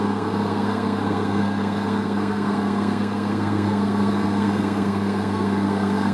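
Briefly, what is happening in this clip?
Diesel engine of a loaded Mitsubishi Fuso three-axle truck pulling slowly uphill.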